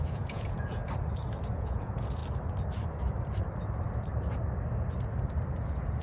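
Dog collar tags jingling in scattered light clinks as two dogs sniff and move about, over a steady low rumble.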